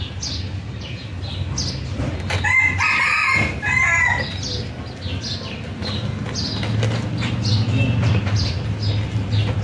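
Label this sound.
chick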